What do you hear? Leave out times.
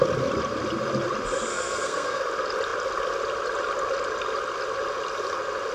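Scuba diver breathing through a regulator underwater.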